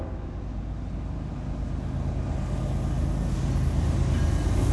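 Norfolk Southern diesel freight locomotives approaching, their engines' low drone growing steadily louder.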